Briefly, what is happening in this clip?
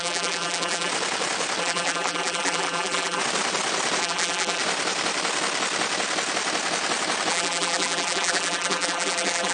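Fiber laser marking a steel sledgehammer head: a steady, dense, very rapid crackle as the pulsed beam ablates the metal, keeping an even level throughout.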